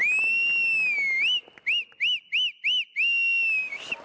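Loud two-finger whistle blown close to a handheld microphone: a long high held note, then four short rising-and-falling whistles, then another long held note near the end.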